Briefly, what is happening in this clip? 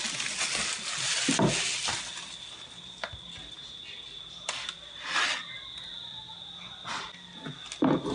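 Handling noise of a new stretched canvas on a wooden table: several sharp knocks where it is set down and bumped, with stretches of rubbing and rustling as it is slid and turned.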